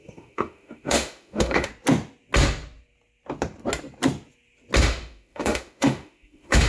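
Lincoln Town Car door being opened and shut several times, its latch snapping over a new bushing on the door striker bolt: a run of sharp clicks with three heavier thunks of the door closing. The closing thunk is only a light thud, which the owner puts down to the striker sitting out a little too far.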